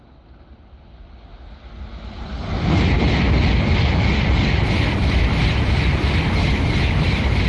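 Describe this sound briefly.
Tokaido Shinkansen N700-series train passing through the station at high speed without stopping.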